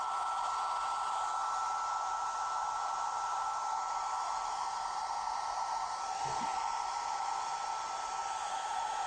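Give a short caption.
Handheld hair dryer running steadily, blowing hot air onto a sheet of paper.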